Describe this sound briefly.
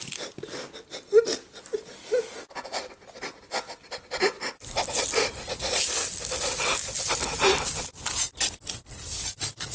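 A man panting and sobbing heavily, over the scrape and knock of a shovel digging into soil.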